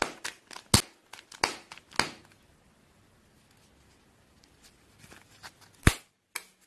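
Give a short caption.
Kinder Joy eggs being unwrapped by hand: their crinkly plastic wrapper being torn and peeled off in irregular bursts.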